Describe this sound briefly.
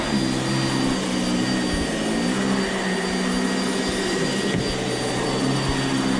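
Sanitaire SC679J heavy-duty upright vacuum cleaner running steadily while pushed over carpet. It makes a constant motor hum with a thin high whine on top, and its pitch dips and recovers a few times.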